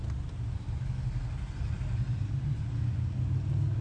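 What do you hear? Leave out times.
A continuous low rumble.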